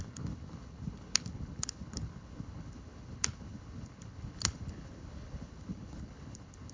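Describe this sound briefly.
Small wood campfire crackling faintly, with irregular sharp pops scattered through, a few louder than the rest.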